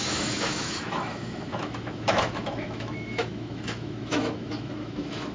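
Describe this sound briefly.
Toyohashi Railway 3500-series tram standing at a stop.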